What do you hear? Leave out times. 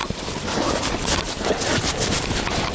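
Crunching steps and paws in snow, with scattered sharp clicks.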